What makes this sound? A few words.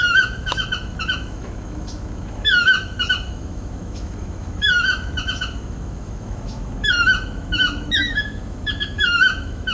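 toucan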